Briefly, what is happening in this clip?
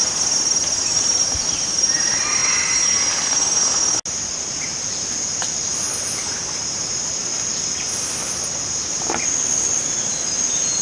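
Steady, high-pitched chorus of insects droning without a break.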